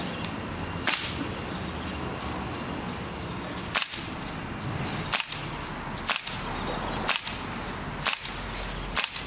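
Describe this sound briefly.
WE-Tech AK gas-blowback airsoft rifle on green gas firing single shots, each a sharp crack of the gas blast and bolt cycling.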